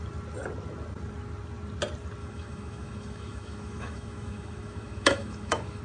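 Buns shallow-frying in hot oil in a pan, a steady sizzle, with a few sharp clicks of a slotted metal spatula against the pan as the buns are turned. The loudest click comes about five seconds in.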